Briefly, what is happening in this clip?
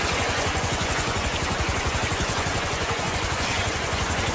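Helicopter running, its rotor making a fast, even chopping pulse over a low engine hum.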